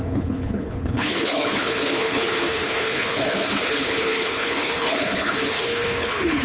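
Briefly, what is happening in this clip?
Festool Domino joiner with a dust-extraction hose running and plunging to cut mortises in a plywood drawer box.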